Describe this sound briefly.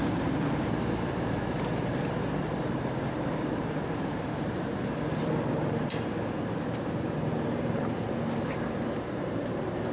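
CrossCountry Voyager diesel multiple unit running out of the station.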